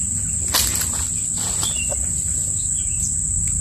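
Steady high-pitched insect chorus, with one sharp knock about half a second in.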